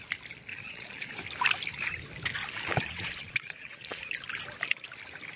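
Water sloshing and trickling, with scattered small splashes and knocks.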